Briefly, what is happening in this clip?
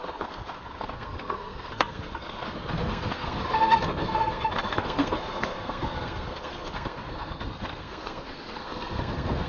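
Mountain bike rolling downhill over a leaf-covered, stony trail: a rumble of tyres and wind with rattles and clicks. Short honking squeals from the brakes come several times.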